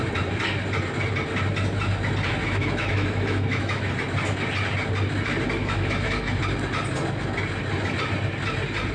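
Car of a 1986 KMZ passenger elevator travelling in its shaft: a steady low hum with light rattling and clicking from the car and its doors.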